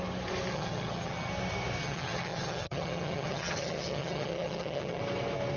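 Hitachi tracked excavator's diesel engine running under working load, a steady drone. The sound cuts out for an instant about three seconds in; after that a steady high whine runs under the engine, with a short clatter of cracks soon after.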